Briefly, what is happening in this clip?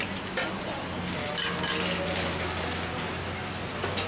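Metal spatula knocking on a roti griddle, a handful of sharp clinks at irregular spacing, over a steady low hum of street traffic.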